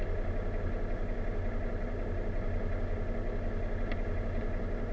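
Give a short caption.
A stopped train's engine idling, heard from inside the passenger car: a steady low drone with a constant tone.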